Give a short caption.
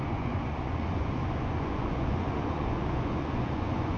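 Nagoya Municipal Subway Tsurumai Line train running between stations, heard from inside the passenger car: a steady rumble of wheels on rail and running noise.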